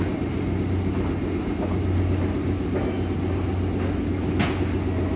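A Meitetsu 6500 series electric train standing at the platform, humming steadily, with one sharp click about four and a half seconds in.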